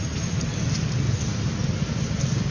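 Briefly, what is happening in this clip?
Dry leaves crackling in quick, irregular ticks as young long-tailed macaques move over leaf litter, over a steady low outdoor rumble.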